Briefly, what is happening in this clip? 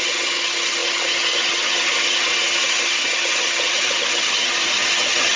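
KitchenAid Classic Plus stand mixer running steadily, its motor whining as the beater mixes caramel sauce into powdered sugar for frosting.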